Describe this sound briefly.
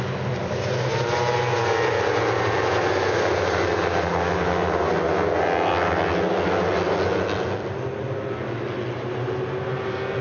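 A pack of 250cc twin-cylinder sportbikes, Honda CBR250RRs and Yamaha R25s, running on the warm-up lap.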